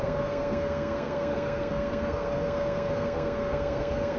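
Steady machinery drone with a constant high whine, and a brief hiss near the end.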